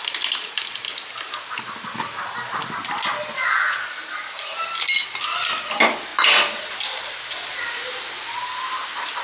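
A spoon clinking and scraping irregularly against an aluminium pot as lemon juice is stirred into boiling milk to split it into chhena curds. The single loudest clink comes a little past halfway, and the clinking stops near the end.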